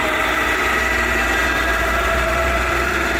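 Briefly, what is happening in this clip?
Electric winch running under load as it hauls a small boat up into a pickup bed: a steady motor whine over a low hum.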